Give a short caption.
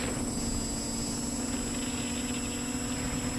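Quadcopter's electric motors and propellers whining steadily at one pitch, heard from the camera on board.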